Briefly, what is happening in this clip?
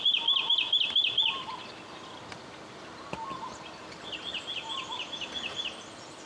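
Brown treecreeper calling.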